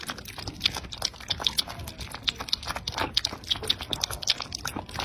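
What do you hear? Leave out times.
A cat lapping liquid from a bowl: a quick, irregular run of small clicks from its tongue.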